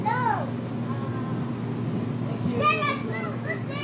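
High-pitched children's voices calling out in short bursts, the loudest about half a second in and again near three seconds, over the steady low hum of a moving light rail car.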